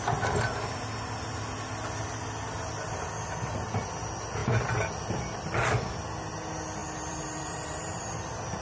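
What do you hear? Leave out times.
Komatsu crawler excavator's diesel engine running steadily under working load, with a faint high whine rising and falling as the machine works.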